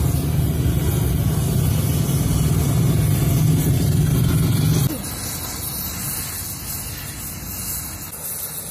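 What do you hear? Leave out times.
Gas welding torch flame burning steadily against the base of a rear axle housing: a continuous hiss over a low rumble.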